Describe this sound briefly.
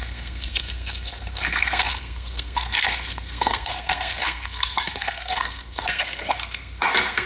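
Glitter slime being squeezed, stretched and pulled by hand, with sticky crackling, popping and wet clicks.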